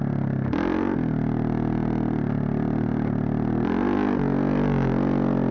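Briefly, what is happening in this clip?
Dirt bike engine running under way, its pitch rising and falling over and over as the throttle is opened and closed.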